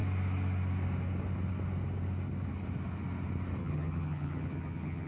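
Heavy diesel engines of a dump truck and a wheel loader running close by at a steady, unchanging speed, loud and low.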